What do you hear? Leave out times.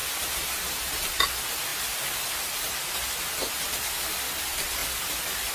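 Steady hiss throughout.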